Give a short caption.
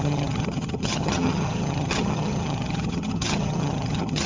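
Yamaha V Star 1300's V-twin engine through loud drag pipes, revving up and dropping back again and again at low speed.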